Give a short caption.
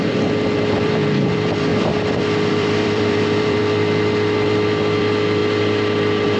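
Yamaha FJR1300 motorcycle's inline-four engine running steadily at cruise, heard from on the bike.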